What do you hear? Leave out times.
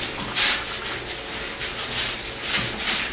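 Mini paint roller being worked back and forth over the subfloor, spreading wet floor primer in repeated strokes.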